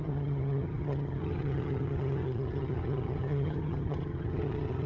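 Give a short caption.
Honda CRF70 pitbike's small single-cylinder four-stroke engine revving up and down as it is ridden hard around a dirt track, heard close up from the rider's camera.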